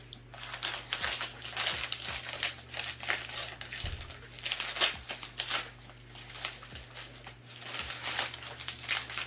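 Kraft paper plant sleeves crinkling and rustling as they are handled, in dense irregular crackles.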